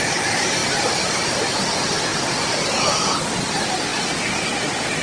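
Stream water running over rocks in a steady, even hiss.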